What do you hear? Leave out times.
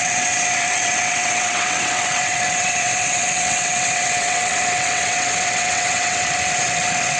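Small electric pressure washer running with a steady whine while its water jet hisses against an AC condenser's coil fins and metal base pan, cleaning the coil.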